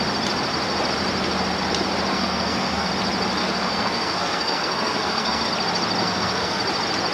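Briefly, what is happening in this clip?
Insects chirring steadily in a high, unbroken drone over an even outdoor hiss.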